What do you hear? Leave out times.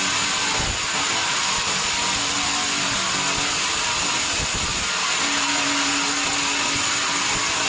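Large sawmill band saw running steadily with its blade cutting through a timber cant on a log carriage.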